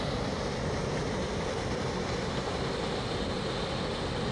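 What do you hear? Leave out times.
Small waterfall pouring over rock ledges into a stream pool: a steady, unbroken rushing of water.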